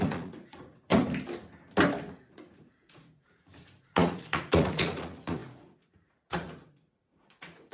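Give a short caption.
A series of loud thumps and knocks, irregularly spaced, each starting sharply and dying away quickly.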